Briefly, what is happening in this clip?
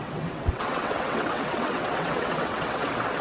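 Mountain stream water rushing steadily.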